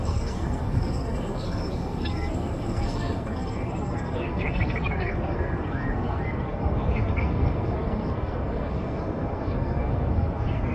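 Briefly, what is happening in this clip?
Nature-sounds ambience: a steady noise bed with many small birds chirping in quick short calls, and a high, unbroken insect-like whine.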